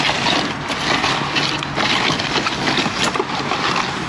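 Irregular light clicks and knocks of sheet-metal smoker parts being handled during unpacking and assembly.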